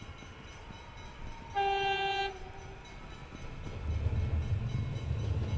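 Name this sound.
electric train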